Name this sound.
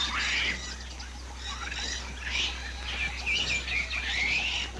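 lion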